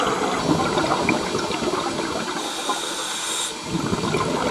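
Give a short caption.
Scuba diver breathing through a regulator underwater.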